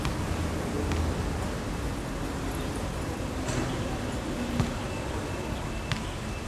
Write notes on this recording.
Playing basketball sound, Rode NT4+Zoom H4n